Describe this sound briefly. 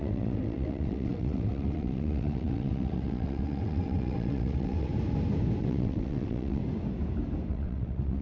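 Subway electric train pulling out of the platform.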